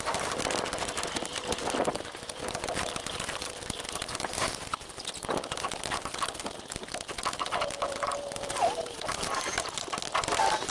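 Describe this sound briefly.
Firewood being handled and stacked, heard at twenty times normal speed: the knocks and clatter of logs being set in place run together into a fast, dense crackle, with a few short squeaky blips.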